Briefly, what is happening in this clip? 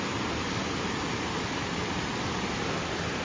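Steady rushing of a shallow stream flowing over rocks.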